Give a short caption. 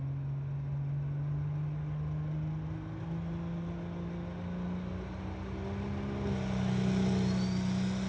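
Turbocharged diesel pulling tractor's engine running at high revs under load.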